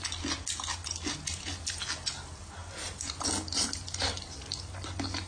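Close-miked chewing of soft braised food: a quick, irregular run of wet mouth clicks and smacks over a steady low hum.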